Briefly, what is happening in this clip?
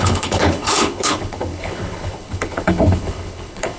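The sprung wire band of a washing machine door seal being stretched by hand around the rubber seal on the tub: irregular light clicks, taps and rubbing.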